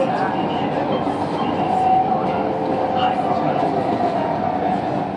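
Inside a CSR Nanjing Puzhen metro car on Shenzhen Metro Line 4: the steady running noise of the train's wheels and running gear on elevated track, with a constant high hum running through it, as the train nears a station.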